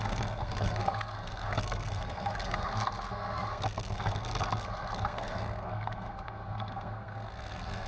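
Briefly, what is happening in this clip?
Trek Stache 9 hardtail mountain bike on 29-plus tyres riding over a rough, rocky trail: tyres crunching over gravel and rock, and the bike rattling, with many sharp knocks.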